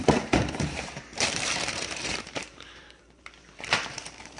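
Plastic bags and cardboard packaging rustling and crinkling as a meal-kit box is unpacked, including a plastic-wrapped bag of kale. The rustling dies down for under a second about three seconds in, then picks up again.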